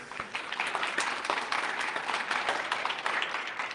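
Audience applauding: many hands clapping at a steady level that eases slightly near the end.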